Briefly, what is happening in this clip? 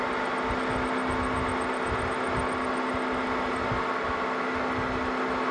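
Milling machine spindle running steadily as a 3/16-inch drill bit cuts down through a brass part.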